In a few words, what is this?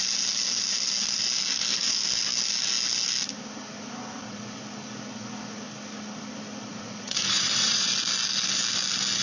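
welder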